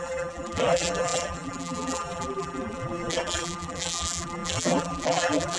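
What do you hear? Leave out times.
Spatula knocking and scraping against the tub and piping bag as whipped cream is scooped into the bag.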